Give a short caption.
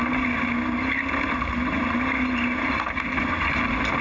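Prerunner race truck's engine running hard at speed over a dirt track, with a steady engine note and road and wind noise.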